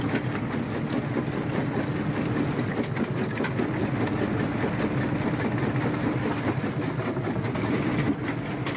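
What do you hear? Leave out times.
Rock crusher running under load: a steady low machine hum with rocks cracking and clattering as they are crushed.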